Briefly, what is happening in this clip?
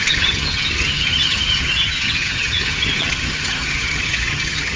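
Pond ambience: frogs and birds calling over a low wind rumble.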